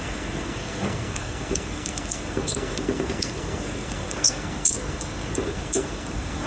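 Small screwdriver turning a tiny screw in a 3D-printed plastic suspension assembly: scattered light clicks and scratchy ticks, coming more often from about two and a half seconds in.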